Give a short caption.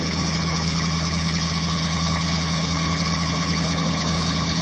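Eight-cylinder gasoline engine of a 1977 International Loadstar 1700 truck idling steadily.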